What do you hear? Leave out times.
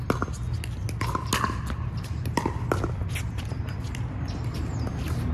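Pickleball paddles hitting a plastic pickleball during a rally.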